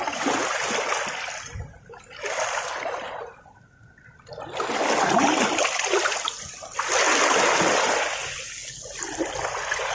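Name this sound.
waves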